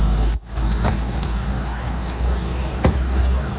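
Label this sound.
handling noise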